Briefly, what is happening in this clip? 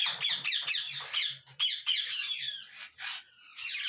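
A pair of caged Alexandrine parakeets squawking: many short, harsh calls in quick succession, running into long stretches of nearly continuous calling.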